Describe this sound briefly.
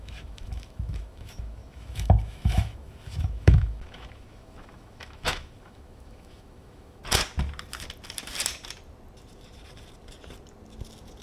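Kitchen prep handling sounds: several stretches of rustling and crinkling, with scattered sharp clicks and knocks in between.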